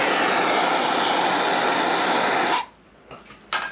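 A handheld air blower runs at full blast, a steady rush of air that starts abruptly and cuts off after about two and a half seconds.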